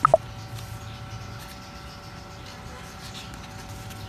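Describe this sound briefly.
Paper sticker book being handled, with pages turning softly.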